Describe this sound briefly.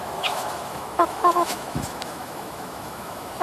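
A barred hen clucking in short runs of quick notes, with pauses between the runs.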